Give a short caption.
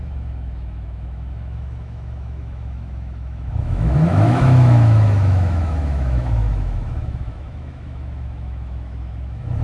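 Subaru Forester Sport's turbocharged flat-four engine heard at the stock factory muffler's twin tailpipes.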